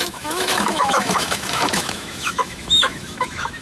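Chickens clucking, mixed with short clicks and rustles of wet feathers being pulled by hand from a scalded chicken.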